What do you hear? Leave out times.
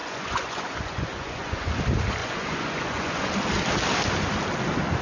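Shallow surf washing in and out over sand at the water's edge, with wind buffeting the microphone.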